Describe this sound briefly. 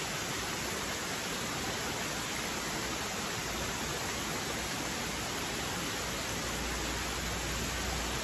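Shallow rocky stream rushing over boulders and small cascades: a steady, even rush of water.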